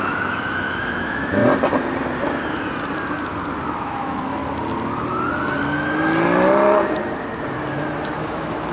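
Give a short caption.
An emergency-vehicle siren wailing, slowly rising and falling in pitch through about two cycles, over street traffic.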